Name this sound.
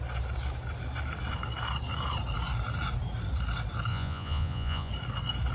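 wood carving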